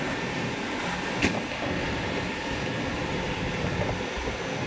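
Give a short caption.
MSG1300 P4A2C2 wide brush sander running steadily while white-painted panels ride through on its conveyor rollers under the brushes: a dense, even machine noise.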